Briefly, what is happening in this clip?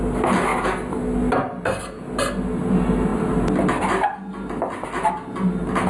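Metal bench scraper chopping strips of soft dough into small pieces on a wooden table.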